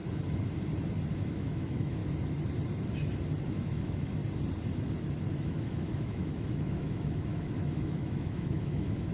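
Steady low rumble and hum inside a FrontRunner commuter train car standing at a station platform, unchanging throughout.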